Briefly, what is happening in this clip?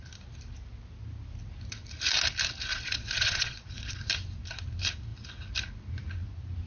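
Small seashells and shell necklaces being handled.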